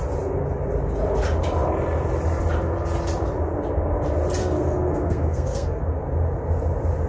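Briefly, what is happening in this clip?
Broom scraping across a concrete slab, sweeping up concrete dust and debris in short scratchy strokes, over a steady low rumble.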